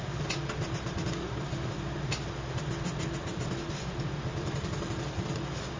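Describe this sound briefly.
Graphite pencil scratching on sketchbook paper in quick, repeated hatching strokes, with a low steady hum underneath.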